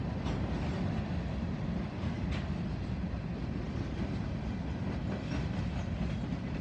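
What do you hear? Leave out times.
Freight train cars, mostly covered hoppers, rolling steadily past: a continuous low rumble of steel wheels on rail with scattered sharp clicks and clanks.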